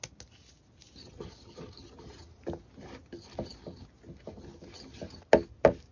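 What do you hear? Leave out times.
Batter being made in a glass mixing bowl.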